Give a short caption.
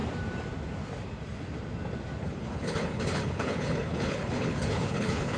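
Freight train of autorack cars rolling past: a steady, loud rumble of steel wheels on rail.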